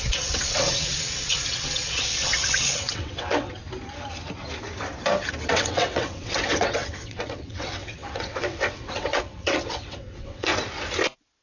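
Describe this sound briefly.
Water splashing and sloshing in an aluminium basin as hands rub and turn a freshly caught fish to wash it.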